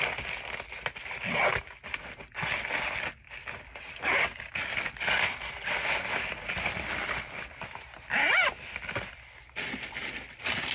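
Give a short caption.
Plastic bags and packaging rustling and crinkling in irregular handfuls, with a few louder scrapes, as supplies are handled and packed into a bag.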